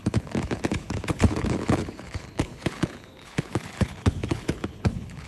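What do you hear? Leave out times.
Fireworks display: aerial shells bursting overhead in rapid, continuous succession, a dense run of bangs.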